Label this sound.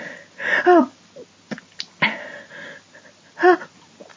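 sneeze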